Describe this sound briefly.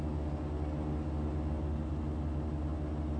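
Airboat engine and air propeller running steadily while the boat is underway, heard from on board: a loud, even drone that holds one pitch throughout.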